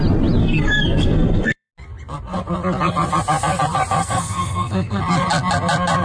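A bird chirping a few times, then after a short break a group of ducks quacking in a rapid, continuous string of calls.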